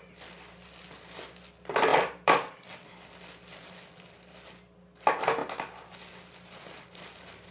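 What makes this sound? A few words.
metal objects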